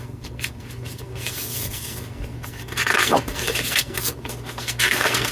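Hardcover picture book being opened and its pages turned by hand: several short papery swishes and rustles, the loudest about halfway through.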